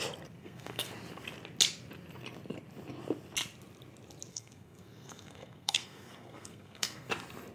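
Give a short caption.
A person chewing a piece of chicken in gravy close to the microphone, with wet mouth clicks and smacks at irregular intervals.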